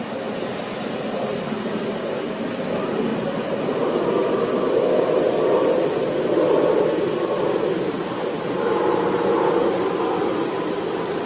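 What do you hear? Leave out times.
Insects trilling steadily outdoors: a high, fast-pulsed chirring that never stops.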